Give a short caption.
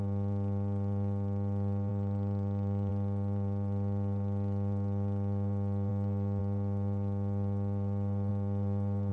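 Steady electrical hum, a low buzz with a stack of evenly spaced overtones and no other sound: the track carries no recorded sound from the film itself.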